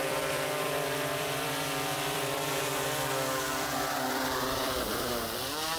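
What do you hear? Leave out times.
DJI Matrice 210 quadcopter sitting on the ground with its four propellers spinning, a steady multi-tone hum with airy hiss.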